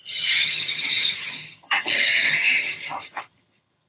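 A woman breathing out audibly into a close microphone: two long breathy exhales, each about a second and a half, with no voice in them.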